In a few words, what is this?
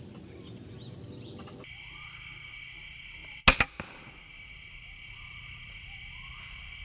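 air rifle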